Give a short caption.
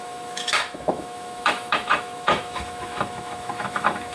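Hand screwdriver working screws out of an induction cooktop's heat sink and circuit board: irregular small clicks, ticks and scrapes of the driver tip, screws and metal.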